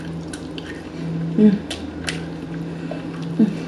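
Close-up mouth sounds of eating: wet smacks, clicks and chewing as meat is gnawed off a baby back rib bone held in the hands. Short hummed murmurs come about one and a half seconds in and again near the end.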